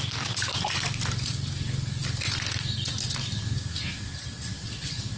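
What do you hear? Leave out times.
Muddy water sloshing and splashing as a plastic basket scoops it up and throws it out, bailing the last water from a drained fish pond.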